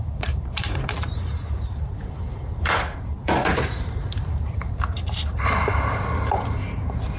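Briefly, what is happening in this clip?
Irregular light clicks and rattles of hands working on the ignition: plastic coil-pack connectors being unclipped and a socket extension being fitted onto a spark plug.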